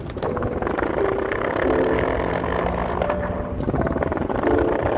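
Skateboard wheels rolling over concrete paving blocks: a rough continuous rumble with rapid clicking as the wheels cross the joints between the blocks.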